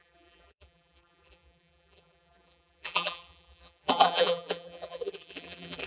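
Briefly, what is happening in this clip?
Dry roasted whole spices rattling and scraping against the stainless steel jar of a mixer grinder as the jar is handled.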